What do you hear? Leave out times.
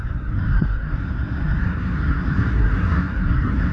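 Wind buffeting the microphone of a GoPro on a mountain bike riding on a paved road, with a steady low rumble from the tyres and a constant higher hum.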